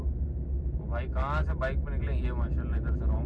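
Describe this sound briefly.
Steady low rumble of a vehicle moving through road traffic, heard from on board, with brief muffled voices over it.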